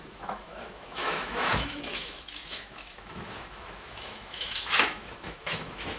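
Leather jacket rustling in several short bursts, with a few light metallic clinks, as a person adjusts it and gets up from a bench.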